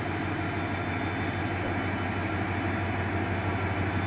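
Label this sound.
diesel locomotive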